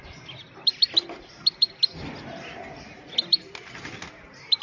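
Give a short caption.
Himalayan (grey-crowned) goldfinch giving its short, sharp "pit-pit" calls in quick clusters of two to five, repeated all through. These are the female's calls, used to stimulate male goldfinches.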